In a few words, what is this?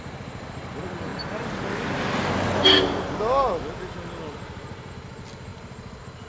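voices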